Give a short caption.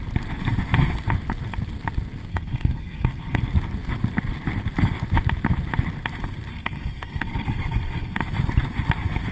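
Bicycle rolling along a snow-covered trail: a steady low rumble of tyres and wind on the microphone, with frequent sharp clicks and rattles as the bike jolts over bumps.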